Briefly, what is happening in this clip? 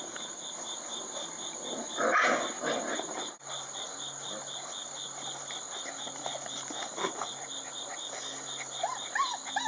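Six-week-old mastiff puppies growling and yapping as they play.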